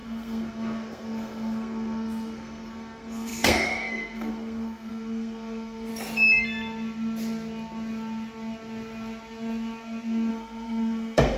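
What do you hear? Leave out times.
A steady electrical hum.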